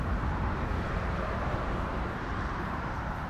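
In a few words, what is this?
engine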